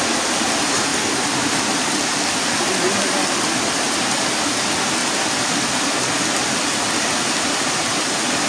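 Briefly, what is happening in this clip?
Rain falling: a steady, even hiss with no breaks.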